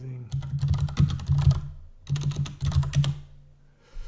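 Fast typing on a computer keyboard: two quick runs of keystrokes with a short break about two seconds in.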